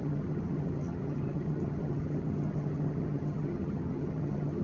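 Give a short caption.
Steady airliner cabin noise on the approach to landing: a constant low rush of airflow and engines.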